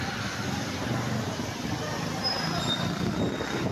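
Steady city traffic and street noise, with voices in the background and a couple of faint, brief high tones after the middle.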